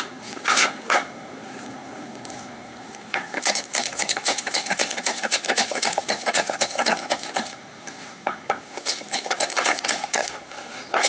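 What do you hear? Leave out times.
Knife chopping on a cutting board in irregular runs of quick strokes, with short pauses between runs.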